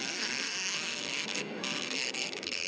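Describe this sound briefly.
Electric multiple-unit passenger train passing.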